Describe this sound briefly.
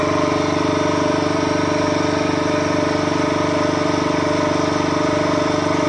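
Vacuum pump running steadily while it holds the chamber under vacuum: a constant, even motor hum made of several fixed tones.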